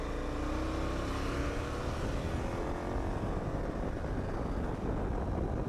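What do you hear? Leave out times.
Motorcycle engine pulling away.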